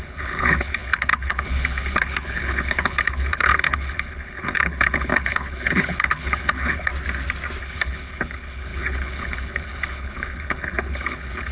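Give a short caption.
Airflow rushing and buffeting over the microphone of a camera mounted on a hang glider in flight: a steady low rumble with frequent crackling gusts.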